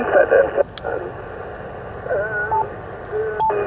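Yaesu FT-710's speaker playing a faint, noisy 40 m single-sideband voice signal received on the JPC-12 antenna. The narrow, telephone-like audio has a steady bed of band noise. The audio briefly drops out with a click about a second in, and again near the end as the receiver is switched over to the loop-on-ground antenna.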